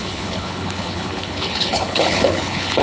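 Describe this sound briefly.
Metal spoon stirring and scraping spiced aubergine and potato pieces around an aluminium pot as they fry, mixing the powdered spices through, over a light sizzle.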